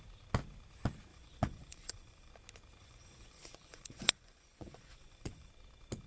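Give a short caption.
Scattered small clicks and knocks over a faint low rumble.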